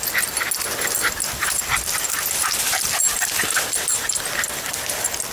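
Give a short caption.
Dog whining.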